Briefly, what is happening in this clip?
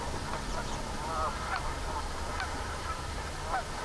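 Distant flock of feeding geese honking: many short, overlapping calls scattered throughout, with a low rumble underneath.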